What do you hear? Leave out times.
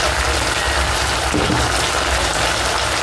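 Marinated chicken pieces frying in coconut oil in a pan over a low flame: a steady sizzle with fine crackling and spitting.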